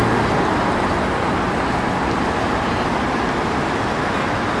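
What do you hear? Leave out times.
Street traffic with city buses and cars running past.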